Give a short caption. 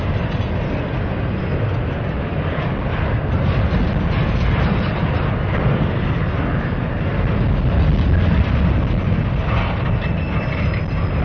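Double-stack intermodal well cars rolling slowly past: a steady rumble of steel wheels on rail, with occasional clanks and knocks from the cars.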